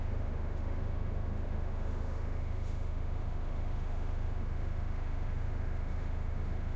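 Steady low rumble heard from inside a car waiting at a railroad crossing while a short freight train rolls past; the loudness holds even after the last car clears, so much of it is the car's own running noise in the cabin.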